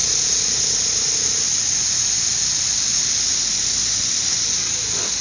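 Lawn sprinkler spraying water in a steady, even hiss.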